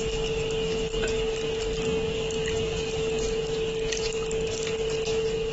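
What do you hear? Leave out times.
Soft, irregular wet squelching and clicking of hands rubbing a thick paste-like marinade into raw leg of lamb, over a steady faint hum.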